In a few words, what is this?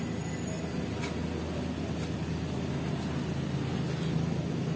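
vehicle engine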